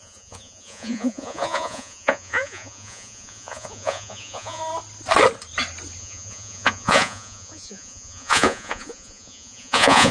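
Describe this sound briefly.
Machete striking bamboo poles: irregular sharp chops.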